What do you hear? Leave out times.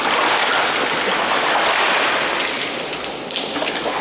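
Swimming-pool water splashing and streaming in uneven swells as a swimmer is helped out of the pool.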